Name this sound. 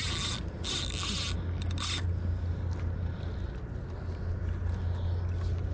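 fishing reel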